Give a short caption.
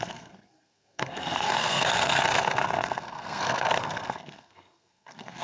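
Remote-control car running over tiles, heard from a camera mounted on the car.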